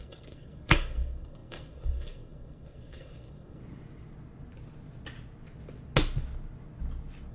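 Trading cards being handled at a table: two sharp snaps, about half a second in and again near the end, with faint ticks of cards between them.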